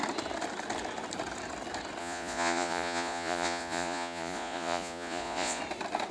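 Hard plastic wheels of a toddler's ride-on toy car rattling as the car is pushed over pebble paving: a dense, continuous clatter, loudest at the start.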